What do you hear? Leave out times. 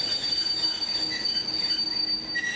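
Wagons of a steel-coil freight train rolling past with their wheels squealing on the rails.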